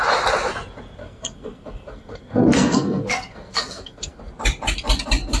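Wrench work on the nuts of a tractor's engine-to-gearbox joint as it is bolted back together: a short metallic scrape, then a clunk, then a ratchet wrench clicking quickly and evenly from about four seconds in.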